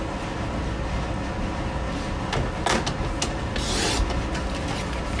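Paper trimmer cutting a piece of patterned paper: a short sliding swish ending in a sharp click about halfway through, then another brief swish about a second later, over a faint low hum.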